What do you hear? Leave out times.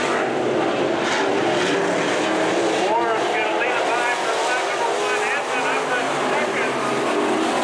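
A pack of IMCA sport modified dirt-track race cars with V8 engines racing together, the many engines overlapping and rising and falling in pitch as the drivers lift and get back on the throttle through the turns.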